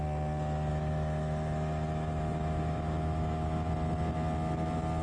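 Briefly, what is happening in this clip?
Hangkai 6 hp two-stroke outboard motor pushing an inflatable dinghy.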